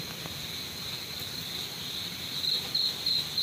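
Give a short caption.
A cricket chirping faintly.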